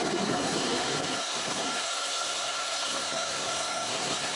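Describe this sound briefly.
Cordless drill running steadily with a constant whine, turning a boat lift's drive pulley through a 5/8-inch socket to raise the boat in place of the lift's own motor.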